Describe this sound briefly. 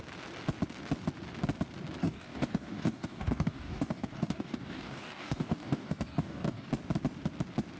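Aerial fireworks display in a dense barrage, shells bursting in rapid, near-continuous bangs.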